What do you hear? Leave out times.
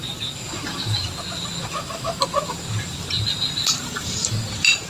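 Close-up mouth sounds of eating fried pigeon by hand: chewing and biting on the meat and small bones.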